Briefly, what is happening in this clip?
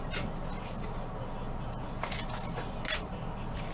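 Foil wrappers of Prizm basketball card packs crinkling as they are picked up and handled.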